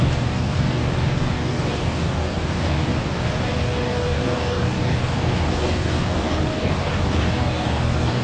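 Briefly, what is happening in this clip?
Steady low rumble of distant city traffic, with the shallow stream running in the concrete channel underneath.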